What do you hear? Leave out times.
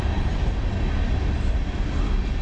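Empty steel coal cars of a CSX freight train rolling past at close range: a loud, steady rumble of wheels on rail, with faint clicks and thin high squeals over it.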